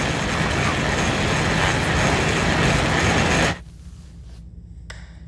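Loud steady rushing noise, like static, that cuts off suddenly about three and a half seconds in, followed by a couple of faint clicks.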